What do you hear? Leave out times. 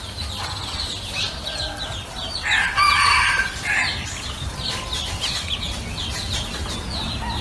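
A brood of Pekin ducklings peeping continuously, a dense stream of short, high-pitched peeps.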